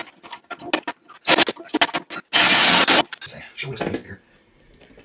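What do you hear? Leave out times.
Hand-tool work on a loose, spinning rivet nut in a steel dash panel as it is drilled out and a new one is set with a rivet-nut tool.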